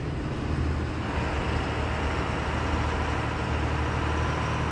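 Diesel truck engine running with a steady low hum, heard from inside the cab as the truck drives slowly. A broader noise comes in about a second in.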